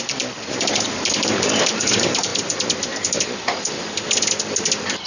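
Many hummingbirds chittering around feeders: a dense run of rapid, high-pitched chips and squeaks that stops abruptly near the end.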